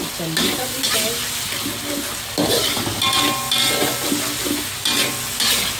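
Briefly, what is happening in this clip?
Sauce-coated shallots, garlic and lemongrass sizzling in a hot metal wok, with a metal spatula scraping and knocking against the wok as it stirs.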